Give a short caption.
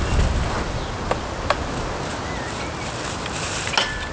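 Scattered sharp clicks and knocks from handling a Husqvarna 535LK combi tool's shaft and power-brush attachment, with the engine off.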